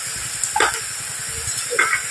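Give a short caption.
Gram-flour batter dripping through a perforated ladle into hot oil, frying into boondi with a steady sizzle and crackle.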